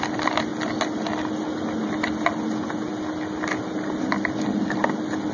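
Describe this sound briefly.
German shepherd eating dog food from a bowl: faint, irregular crunching and clicking of chewing and bites.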